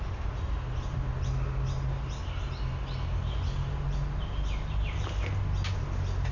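Small birds chirping in short, quick calls a few times a second over a low steady hum, with a couple of sharp clicks a little after the middle.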